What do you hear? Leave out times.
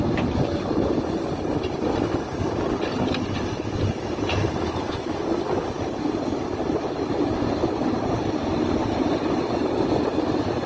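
A 33-tonne Hidromek HMK 310 crawler excavator's diesel engine running steadily under working load while its hydraulics move the boom and bucket in the dirt. A few faint clicks and short whines are heard over it.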